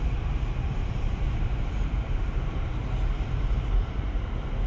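Freight train running past, a steady noise of wheels on rail heaviest at the low end.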